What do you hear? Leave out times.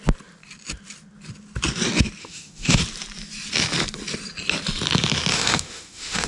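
A long-handled digging tool scraping and prodding through pine-needle litter and loose soil, giving irregular crunchy rustles and scrapes.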